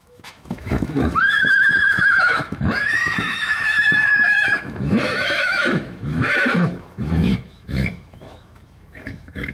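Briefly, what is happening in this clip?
Horses neighing and whinnying in a long string of separate calls with short pauses between them.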